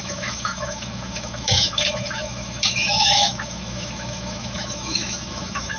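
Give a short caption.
A metal ladle stirring rawon broth in a wok: the liquid sloshes and the ladle clinks sharply against the pan a few times.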